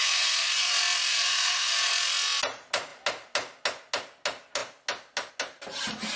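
A power tool grinds with a steady hiss for about three seconds and then cuts off abruptly. Regular hand-filing strokes follow, about three a second, as a file or rasp is worked back and forth across a workpiece.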